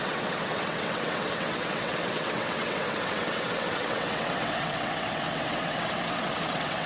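Kubota M7040 tractor's diesel engine and the Allis-Chalmers pull-type combine it tows, running steadily while harvesting rice: an even engine hum under a dense rushing noise from the combine's threshing works.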